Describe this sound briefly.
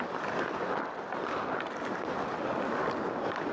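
Ice skate blades scraping and carving on rink ice, with sharp clacks of hockey sticks and pucks scattered throughout.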